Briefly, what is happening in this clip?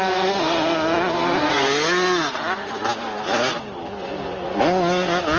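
125cc two-stroke motocross bikes racing, their engines revving up and down in pitch as the riders work the throttle over the track.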